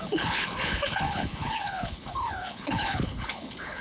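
Jack Russell terrier puppy whimpering: a string of short, high whines, several a second, that fall in pitch.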